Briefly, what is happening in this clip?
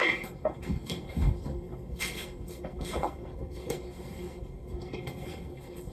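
Dough being mixed by hand with a spatula in a stainless steel bowl.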